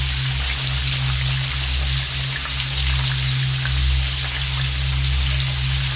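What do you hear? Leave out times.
Breaded fish fillets deep-frying in olive oil, a steady crackling sizzle over a steady low hum.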